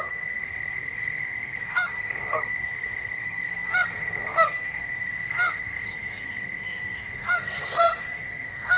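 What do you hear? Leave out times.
Canada goose giving repeated short honks, each falling in pitch, often in quick pairs.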